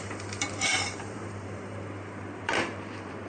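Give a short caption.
Steel spatula scraping and knocking against a cast-iron tawa as a slice of egg-fried bread toast is lifted off, over a faint sizzle of ghee. A handful of sharp metal clicks.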